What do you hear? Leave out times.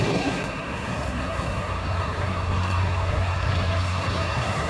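Two DE10 diesel-hydraulic locomotives with V12 diesel engines running double-headed, hauling old-type passenger coaches past.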